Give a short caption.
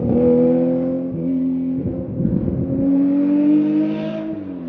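Rally cars at full speed on a stage, engines revving hard and falling back through repeated gear changes. Two cars pass in turn.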